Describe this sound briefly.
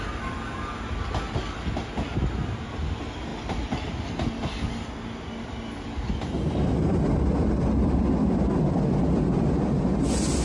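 Vintage New York subway train running on the rails, wheels clattering over the rail joints.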